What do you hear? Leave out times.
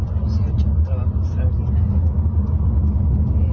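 Steady low rumble of road and engine noise inside a moving car's cabin, with a woman's voice talking faintly over it.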